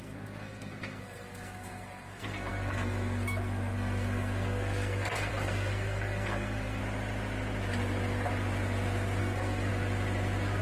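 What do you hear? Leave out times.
Mini excavator's diesel engine running under load as the machine digs and spreads soil.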